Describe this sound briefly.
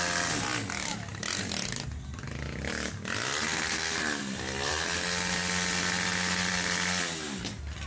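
Small street motorcycle revving under the rider's throttle during a stunt.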